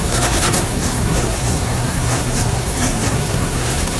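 Paintbrush loaded with acrylic paint scratching and dabbing on canvas in short, faint strokes, several a second, over a low steady room hum.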